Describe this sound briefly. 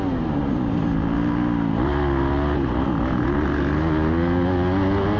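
Husqvarna motocross bike's engine revving hard, its pitch climbing and dropping back again and again as the rider works the throttle and shifts, heard close up from the rider's helmet camera.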